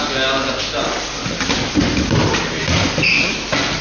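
Grapplers' bodies thudding on a foam mat during a scramble, four dull impacts in under two seconds from about halfway in. A voice calls out at the start.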